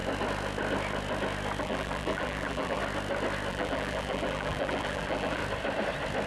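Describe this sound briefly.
Steam locomotive approaching, its rapid, even exhaust beats growing steadily louder.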